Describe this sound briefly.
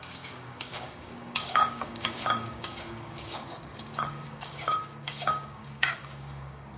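Wooden pestle knocking in a terracotta mortar while a plastic spoon scrapes and turns the som tum dressing.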